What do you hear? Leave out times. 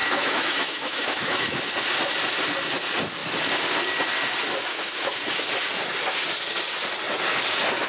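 NSW C36 class 4-6-0 steam locomotive 3642 passing close under steam, with a loud hiss of steam and exhaust. Its train of carriages follows.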